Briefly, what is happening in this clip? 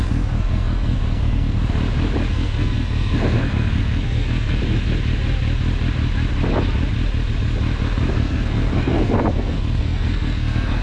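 Kawasaki ZRX1100's inline-four engine running steadily at speed.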